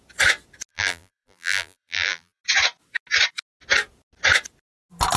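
A needle punching holes in aluminium foil stretched tight over a bowl: about ten short, crisp pops, roughly two a second. Near the end a louder, longer sound comes in.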